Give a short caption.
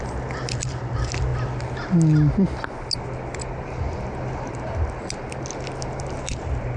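Scattered sharp clicks and ticks of metal locking forceps and hands handling a hooked rainbow trout while the hook is worked out, over a steady low hum.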